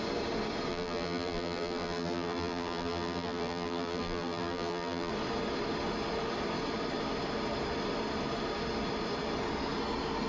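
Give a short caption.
Hand-held gas torch flame burning steadily, with an even, unbroken hiss, as it heats a steel bushing and ring up to silver-soldering temperature.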